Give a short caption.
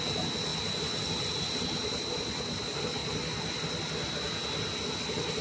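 Corn flakes production machinery running steadily: the electric motors of the extruder and the belt-driven flaking roller mill, with a steady high whine over the even machine noise.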